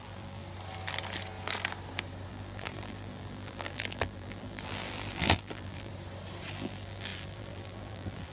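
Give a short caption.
A diesel truck engine idling steadily with a low hum. Over it, a steel pintle hook and its fittings clink and knock a number of times as they are handled in their cardboard box.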